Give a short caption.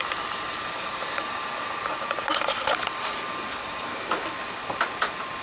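Handling noise from a hand-held camera being moved.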